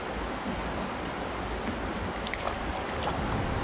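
Shallow creek water running steadily over rocks in a riffle, with a few faint clicks about two and a half to three seconds in.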